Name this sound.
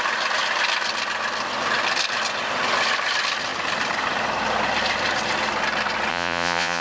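diesel locomotive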